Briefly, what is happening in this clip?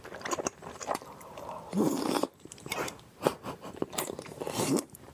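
Close-up eating sounds: slurping in and biting wide glass-noodle sheets from a chilled pigs' feet salad, with moist chewing and some crunching. The sounds come in irregular bursts.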